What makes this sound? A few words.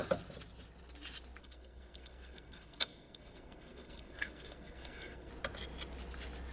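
screwdriver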